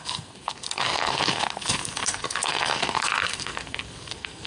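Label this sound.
slime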